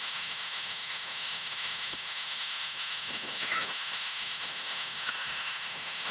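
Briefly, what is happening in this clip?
Pork pieces frying in hot rendered pork fat in a small pot: a steady high sizzle, with a few faint clicks as pieces go in.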